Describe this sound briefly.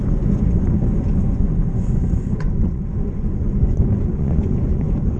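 Wind rushing over a bike-mounted action camera's microphone at race speed, a steady low rumble with road and tyre noise.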